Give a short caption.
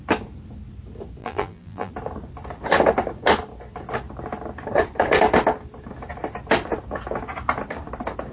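Irregular clicks, knocks and scraping as the parts of a Dirt Devil Dynamite Plus vacuum's height-adjuster wheel are handled and worked back into place; the vacuum's motor is not running.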